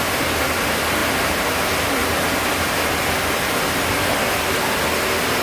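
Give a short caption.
Steady rush of water pouring into a flood test tank, flooding a sandbagged doorway.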